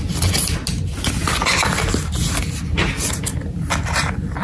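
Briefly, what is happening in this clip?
Hands handling smartphone packaging: paper and plastic rustling and tearing, with scattered taps and clicks.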